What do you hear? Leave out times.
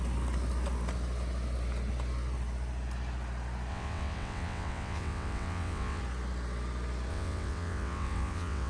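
Soft-serve ice cream truck's engine running close by at low speed, a steady low drone.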